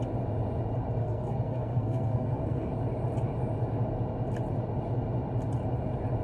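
Steady low hum of a car running, heard inside the cabin, with faint mouth clicks of someone chewing food.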